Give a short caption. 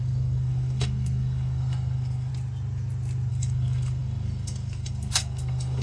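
Bicycle chain being handled on the bike.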